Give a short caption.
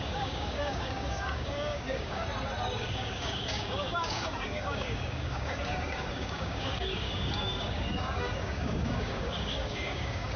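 Busy street ambience: indistinct voices talking over a steady low traffic rumble.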